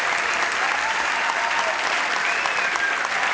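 A large audience applauding: dense, steady clapping, with a few high calls rising over it.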